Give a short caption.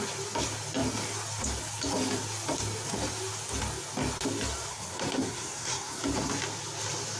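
Wooden spatula stirring fox nuts (phool makhana) as they roast in hot ghee in a non-stick pan.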